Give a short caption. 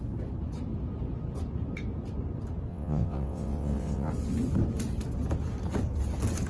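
A cardboard shipping box being handled and opened, with scattered rustles and light taps.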